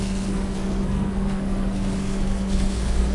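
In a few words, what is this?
hum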